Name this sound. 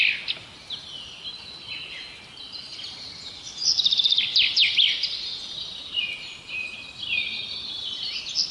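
bird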